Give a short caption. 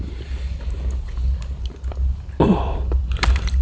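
Close-up wet handling noises: hands gripping a freshly caught Arctic grayling and working the hook out of its jaw.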